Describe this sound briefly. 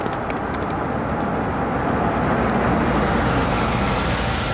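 A car driving up and pulling in.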